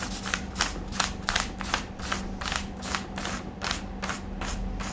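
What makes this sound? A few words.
crayon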